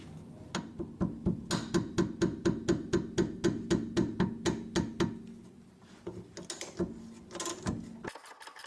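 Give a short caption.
Ratchet wrench clicking as the lower rear shock absorber bolt on a Volvo V70's control arm is undone.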